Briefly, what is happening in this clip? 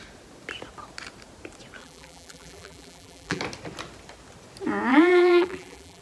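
A small plastic bottle being handled.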